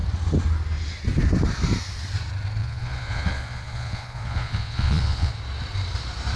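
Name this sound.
ATV engine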